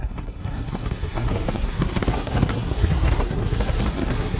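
Wind buffeting the microphone on a moving motorbike, a steady rushing rumble full of gusty crackles, with the bike's ride noise beneath it. A faint steady hum joins about halfway through.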